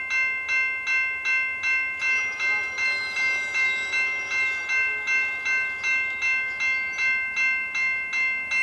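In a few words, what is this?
crossing bell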